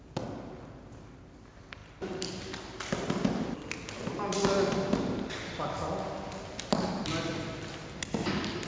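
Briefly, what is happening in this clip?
A man talking, with scattered sharp taps and thuds from the arm contact and footwork of a Wing Tsun blocking drill on a wooden floor.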